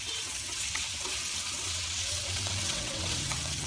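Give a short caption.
Pieces of pigeon meat sizzling in hot oil in a frying pan as they are stirred with wooden chopsticks, searing until the meat firms up. Scattered light clicks come from the chopsticks against the pan.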